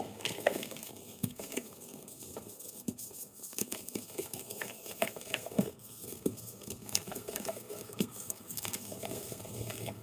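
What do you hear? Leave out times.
Chunks of dusty reformed gym chalk crushed and crumbled by hand, with a continual crunching crackle as pieces break apart into loose powder.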